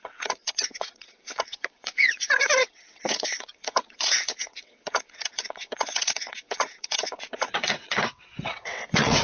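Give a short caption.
Metal clicking and squeaking as a wrench cranks a lug nut down on greased washers, drawing a new ARP extended wheel stud into the rear hub.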